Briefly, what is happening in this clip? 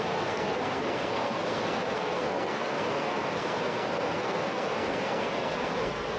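Creek water rushing steadily through a freshly blasted breach in a beaver dam, a loud, even rush of the impounded water draining out.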